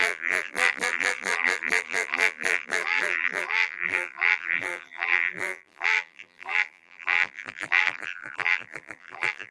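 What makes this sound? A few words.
duck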